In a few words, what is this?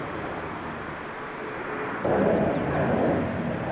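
jet engine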